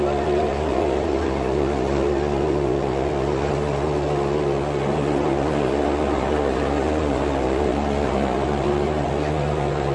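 Single-engine propeller airplane's piston engine and propeller running steadily at high power during the takeoff roll and lift-off, heard from inside the cabin.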